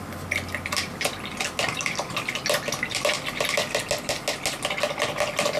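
A paintbrush being swished in a pot of rinse water, clinking and tapping against the sides of the pot in a quick, irregular run of clicks that starts about half a second in.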